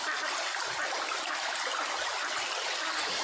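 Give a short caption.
Ducks giving a few short, soft quacks over a steady trickle of running water.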